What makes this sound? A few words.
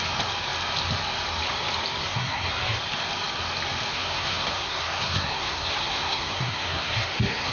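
cat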